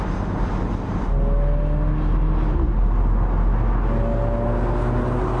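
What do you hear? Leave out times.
Audi S3 Cabriolet's turbocharged four-cylinder engine accelerating on the road, its pitch rising and stepping up through the gears several times.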